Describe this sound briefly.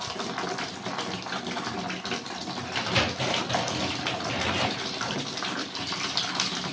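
Running water pouring steadily into a plastic basin.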